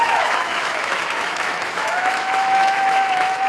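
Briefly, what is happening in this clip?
Crowd applauding, with two long held high calls or whistles over the clapping.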